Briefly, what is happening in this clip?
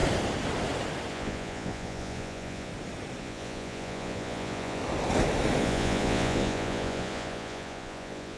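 Atlantic Ocean surf breaking on the beach.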